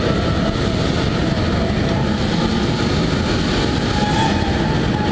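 Steady rumble of road and wind noise from a Peugeot 206 driving, picked up by a camera taped to its front bumper. A faint rising whine comes in near the end.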